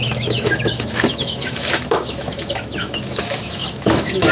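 Chickens clucking and small birds chirping, with a few sharp metal clinks, the loudest about two seconds in, as a synchronizer ring and gear are fitted by hand onto a Suzuki Multicab manual transmission's mainshaft. A short, higher call comes near the end.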